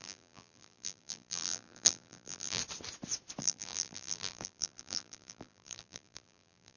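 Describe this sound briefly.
Rose-ringed parakeet biting and crunching a slice of apple, heard as bursts of fast crisp clicks with short pauses between.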